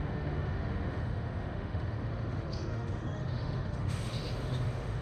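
Scania semi-trailer truck driving past, its diesel engine running with a steady low hum over road noise.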